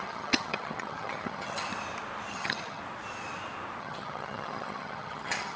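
A few faint, sharp clicks and taps of a metal bolt and bracket being handled and fitted into a golf cart's roof support frame. The sharpest click comes about half a second in, over quiet room tone.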